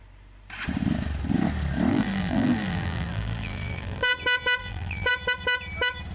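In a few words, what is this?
motor tricycle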